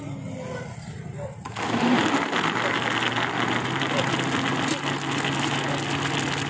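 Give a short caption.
Electric blender running, churning falsa berries into a pulp.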